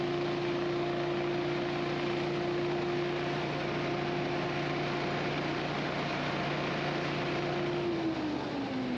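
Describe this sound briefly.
Small engine of lawn-care power equipment running steadily at high throttle, its pitch stepping up or down slightly a few times.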